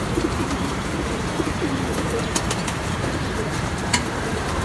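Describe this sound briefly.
Pigeons cooing faintly over a steady low background rumble.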